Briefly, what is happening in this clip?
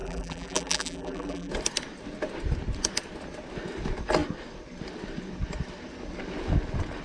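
Mountain bike rolling downhill on a dirt and loose-gravel track.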